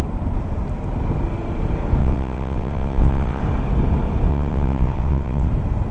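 Riding noise at a helmet-mounted action camera on a Yamaha XMAX 300 scooter: a steady low wind rush with small gusts, and the scooter's single-cylinder engine running underneath.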